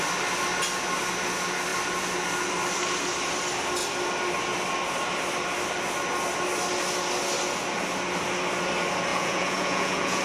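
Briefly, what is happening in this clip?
Automatic paper napkin making machine running: a steady mechanical din with several constant humming tones from its motors and rollers as the paper web feeds through.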